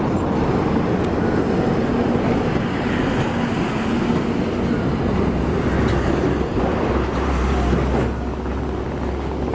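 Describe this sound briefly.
ALCO diesel locomotive's engine running steadily as it hauls a freight train toward the listener, a low rumble under a broad wash of outdoor noise.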